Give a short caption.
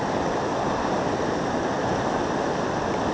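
Steady rushing roar of whitewater pouring over a river ledge rapid.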